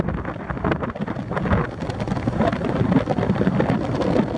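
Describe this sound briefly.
Loud, gusting wind rumble on the microphone together with road noise, from riding in the open bed of a moving pickup truck.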